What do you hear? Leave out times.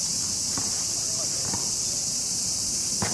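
Loud, steady, high-pitched insect chorus from the trees. Scattered faint knocks of a basketball bouncing on asphalt and distant players' voices run under it.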